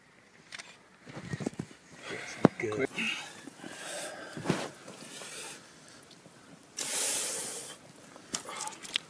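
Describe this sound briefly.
Handling noise on the bank.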